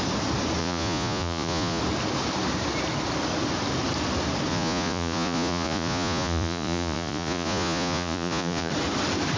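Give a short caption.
Floodwater of a river in spate rushing past, a steady, even rush of water.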